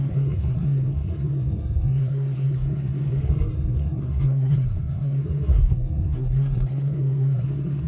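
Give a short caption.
Heavy logging machine's diesel engine running steadily, a loud even drone.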